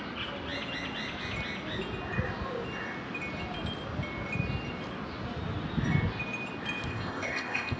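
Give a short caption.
Wind chimes tinkling.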